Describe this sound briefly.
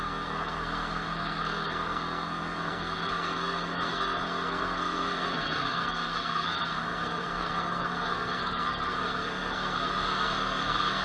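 Off-road motorcycle engine running steadily under way on a dirt trail.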